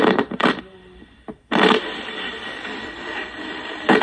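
Portable AM/FM radio-cassette player's built-in speaker giving bursts of static and hiss as the tuning knob is turned between stations, with a steadier hiss for a couple of seconds in the middle.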